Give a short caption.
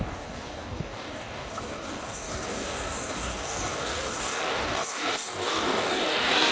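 PKP EU07 electric locomotive hauling an Intercity passenger train past at speed.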